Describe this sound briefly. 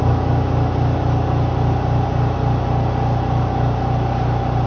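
Medical suction pump running steadily with a low hum and a fast even pulse, suctioning the sinus through the tubing after the balloon dilation.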